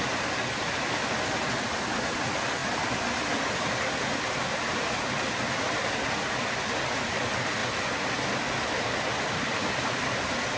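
Stream water rushing over rocks: a steady, even hiss that does not change.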